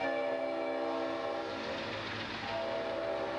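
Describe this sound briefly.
Freight train rolling past with wheels clattering over the rail joints and a steady low diesel rumble.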